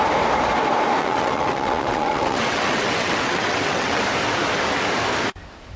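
Red electric train running along a hillside line: a steady rushing rumble with a held whine that stops about halfway through. The sound then cuts off abruptly near the end.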